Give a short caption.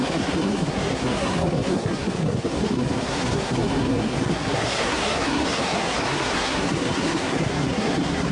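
Hurricane surf rushing and breaking under strong wind.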